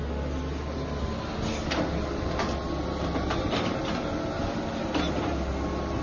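Cat 320C excavator's six-cylinder diesel engine running steadily under working load, with five or six sharp knocks as the bucket works the rocky soil, the loudest near the end.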